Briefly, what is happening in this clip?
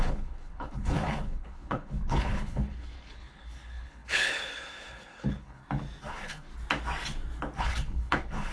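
Hand tool scraping along the edges of a small hardwood block to cut chamfers, in runs of quick strokes broken by short pauses, with a few sharp knocks as the piece is set down or turned.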